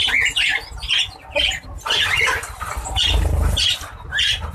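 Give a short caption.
Zebra finches calling.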